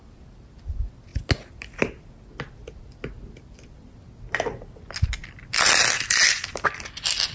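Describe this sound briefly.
Hands handling small hard plastic toy cases of sprinkles and beads: scattered clicks, taps and rustling.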